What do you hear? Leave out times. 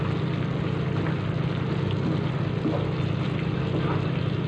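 A wooden spatula stirring beans, tomato and chana dal in a frying pan, with a few soft knocks against the pan, over a steady low hum.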